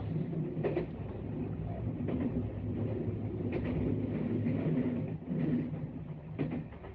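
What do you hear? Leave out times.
Train wheels on track heard from inside a passenger car.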